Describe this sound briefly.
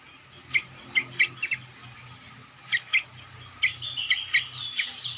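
Cingcoang (pelanduk semak, Horsfield's babbler) singing: loud, rapid runs of short whistled notes that slide downward, repeated in phrases with brief pauses between them. A faint steady tone runs underneath.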